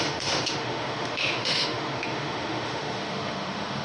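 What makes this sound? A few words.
cookware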